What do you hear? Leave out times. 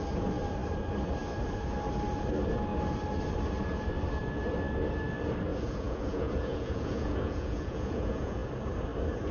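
The interior of a C751B metro train running at speed.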